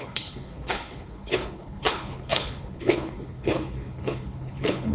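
Chewing a mouthful of raw green bean pod, a steady crunch about twice a second.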